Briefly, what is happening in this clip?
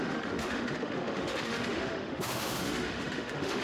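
Automatic gunfire in a firefight. A few separate bursts come first.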